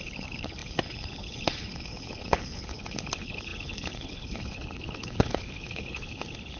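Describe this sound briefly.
Night insects chirping in steady pulsing trills, with sharp pops and crackles from a campfire scattered through.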